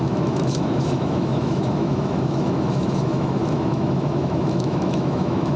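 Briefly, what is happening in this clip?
Airliner cabin noise: a steady, loud, low drone with no change in level, and a few faint light clicks over it.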